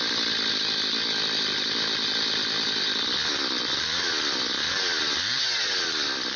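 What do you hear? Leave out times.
Two-stroke chainsaw running just after a start with the choke off.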